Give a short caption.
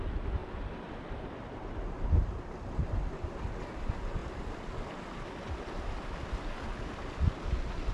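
Steady rush of a flowing creek, with wind buffeting the microphone in short low gusts now and then.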